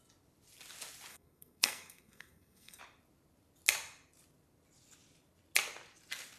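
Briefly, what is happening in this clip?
Flower stems being snipped and wrapping paper crinkled.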